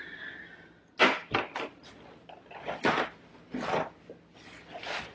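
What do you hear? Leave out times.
Household cleaning and handling noises: soft rubbing and wiping strokes, as of a cloth on kitchen surfaces, with scattered knocks and clicks of things being set down or moved.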